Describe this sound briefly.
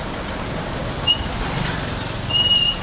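Steady low rumble of wind and motion noise on the microphone while moving along a street.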